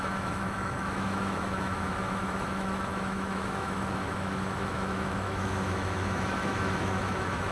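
Walkera QR X350 Pro quadcopter's electric motors and propellers running steadily in flight, heard from the camera it carries: a constant hum with several held tones.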